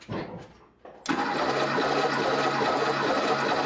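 The 1977 Porsche 911 Turbo's air-cooled 3.3-litre flat-six being turned over on its starter motor for a compression test. It starts cranking suddenly about a second in and keeps cranking at a steady, even rapid beat without catching.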